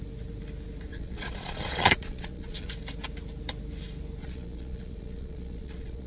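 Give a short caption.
Steady low hum inside a car.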